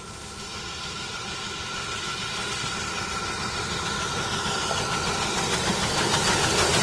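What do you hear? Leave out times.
Steam tank locomotive hauling coaches along the line, its exhaust and hiss growing steadily louder as it approaches.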